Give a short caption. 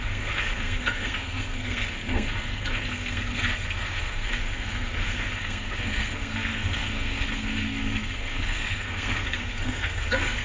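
Sliced onions, bell peppers and green beans sizzling steadily in hot oil in a metal pan while being stir-fried with chopsticks, with scattered sharp clicks of the chopsticks against the pan.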